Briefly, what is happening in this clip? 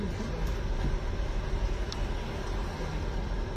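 Steady low rumble of car cabin noise, heard from inside the car.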